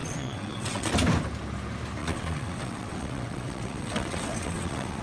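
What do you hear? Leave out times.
Automated side-loader garbage trucks at work.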